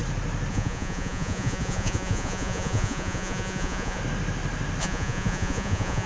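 Steady low mechanical rumble, like machinery running, at an even level throughout, with a few light clicks and a sharper click about four and a half seconds in.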